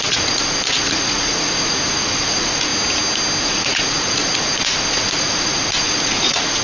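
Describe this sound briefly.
Irregular clicks and snaps of a small plastic Transformers Universe Hound figure being transformed by hand, its joints and parts shifting and locking into place, over a faint steady hum.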